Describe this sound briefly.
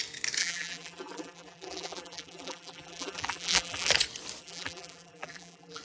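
A person biting and chewing something crunchy close to the phone's microphone: irregular crunches and small clicks.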